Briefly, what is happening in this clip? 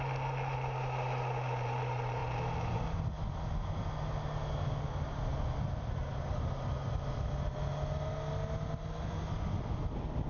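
Kawasaki Zephyr's air-cooled inline-four engine running on the road.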